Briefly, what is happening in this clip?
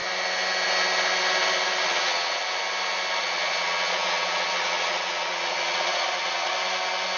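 Electric random orbital sander with an 80-grit disc sanding a teak deck, cutting back cured Sikaflex seam caulk: a steady motor whine with the rasp of the paper on the wood.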